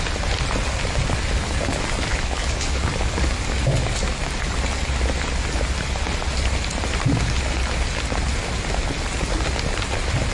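Steady rain: an even hiss with scattered drops ticking.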